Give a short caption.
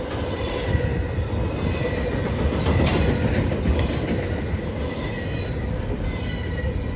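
Double-stack intermodal freight train of container well cars rolling past at speed: a steady rumble of steel wheels on rail, with clacking of the wheelsets over rail joints and faint high wheel squeal.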